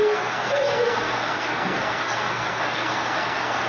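Steady hiss of background noise with no clear source, with a brief faint voice trace about a second in.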